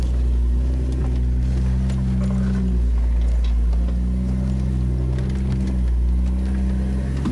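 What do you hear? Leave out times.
Jeep engine running at low trail speed, heard from inside the cab, its pitch rising and falling with the throttle, with scattered knocks and rattles from the body over rough ground.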